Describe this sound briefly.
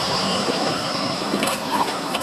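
Ride noise heard from inside a moving Melbourne tram: a steady rumble of the wheels on the rails with a whine that rises and falls several times, and a few sharp clicks.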